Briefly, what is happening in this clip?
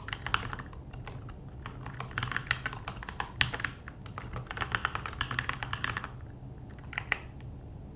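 Typing on a computer keyboard.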